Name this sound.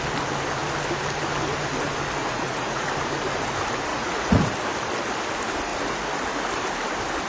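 4x4 engine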